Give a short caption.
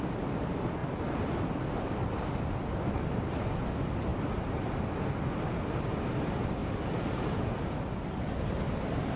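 Heavy ocean surf breaking and washing against granite rocks, a steady loud rush, with wind buffeting the microphone.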